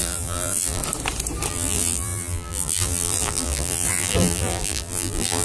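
Cardboard shipping box being handled and opened by hand: packing tape and cardboard flaps crackling and rustling, with two sharp louder crackles, about half a second in and two and a half seconds in.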